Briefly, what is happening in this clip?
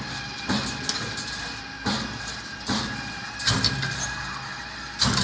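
Transformer lamination cut-to-length line running.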